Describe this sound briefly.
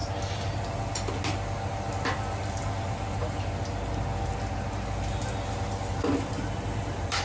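Spices sizzling in hot cooking oil in a pan, over a steady low hum, with a few sharp knocks.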